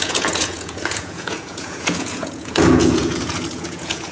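Plastic-wrapped cardboard box being worked open by hand: crinkling wrap and small clicks of cardboard, with one sharp knock about three seconds in that rings briefly.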